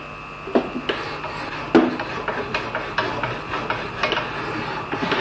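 A few sharp metal knocks, then a steady run of rubbing strokes, about three or four a second. The strokes come from a wet diamond-paper honing block on the arm of an axe filing jig being worked back and forth across an axe edge to stone it.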